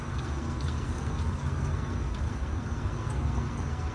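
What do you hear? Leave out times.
Outdoor ambience after a thunderstorm: a low rumble of wind on the microphone under a steady high-pitched insect trill, with a few faint clicks.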